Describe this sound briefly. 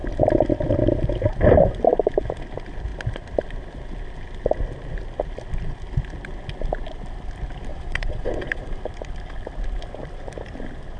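Underwater audio of water gurgling and bubbling around the camera.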